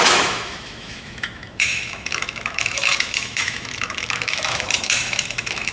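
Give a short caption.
Balls rolling along the tracks of a homemade Rube Goldberg machine, with clicks and knocks as its parts trip one another.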